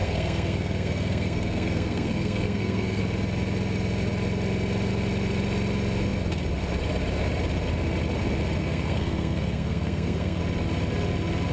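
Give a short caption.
Harley-Davidson V-twin motorcycle engine running under way, with a steady rush of wind and road noise. The engine note climbs.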